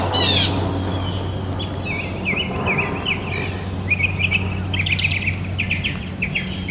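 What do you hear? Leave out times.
Small birds chirping and calling repeatedly outdoors, over a steady low hum.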